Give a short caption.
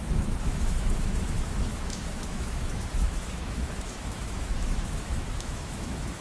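Steady rainfall with thunder.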